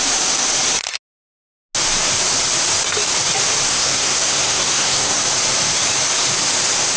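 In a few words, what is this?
stream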